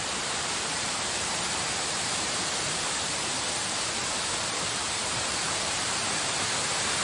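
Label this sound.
wind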